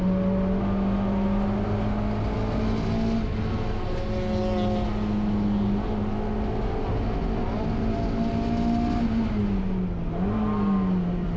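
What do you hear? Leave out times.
Mazda MX-5's four-cylinder engine running hard on track.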